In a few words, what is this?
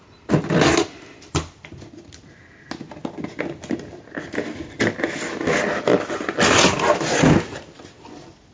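cardboard box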